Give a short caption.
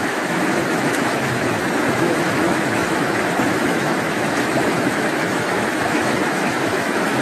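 Small stream running over shallow riffles: a steady rush of flowing water.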